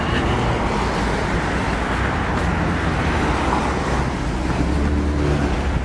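Street traffic: cars driving along a wet, slushy road, a steady mix of engine hum and tyre noise.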